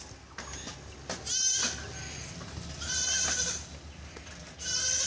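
A goat bleating three times, short high-pitched calls about every one and a half to two seconds, the first the loudest.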